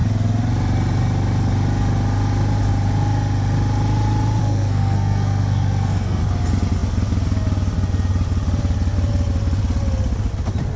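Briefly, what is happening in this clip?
Yamaha ATV engine running steadily while under way.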